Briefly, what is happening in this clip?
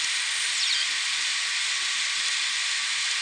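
Steady rushing hiss of air and engine noise inside an Airbus A380 passenger cabin in flight.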